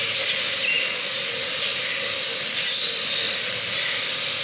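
Outdoor background: a steady hum with a few faint, brief bird chirps.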